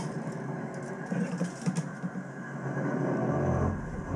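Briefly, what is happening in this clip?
Light clicks and knocks of a plastic toilet flange and a marker being handled on a laminate floor while the flange's bolt holes are marked.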